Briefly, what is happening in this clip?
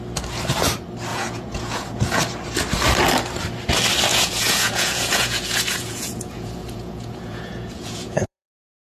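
Paper butter wrapper crinkling and rustling, with scattered light clicks, as a stick of butter is unwrapped and set into a stainless steel mixing bowl.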